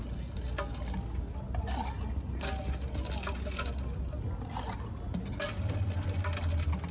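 A ladle stirring in a large glass drink dispenser of lemonade, with scattered clinks and knocks against the glass over a low steady rumble.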